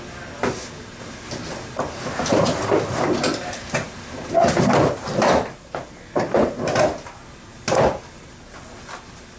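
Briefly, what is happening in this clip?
Folded bicycle frame and wheels being shifted around inside a hard plastic suitcase: irregular clicks, knocks and rattles of metal parts against the case, with a few louder rattling spells.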